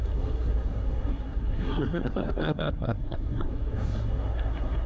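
Motorcycle riding along with a steady low engine drone under road noise, and a rougher, irregular patch with a few clicks from about two to three and a half seconds in.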